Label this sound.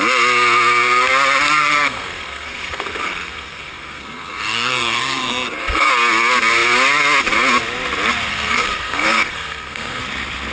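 dirt bike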